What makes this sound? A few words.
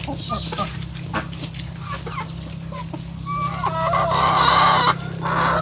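chicken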